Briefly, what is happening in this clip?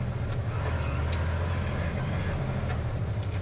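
Single-axle Mack sander truck's diesel engine running.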